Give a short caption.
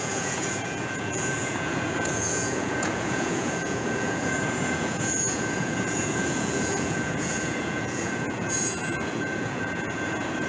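Intermodal freight train cars rolling past at steady speed: a continuous rumble of wheels on rail. A thin steady high tone runs under it, with short high squeals now and then.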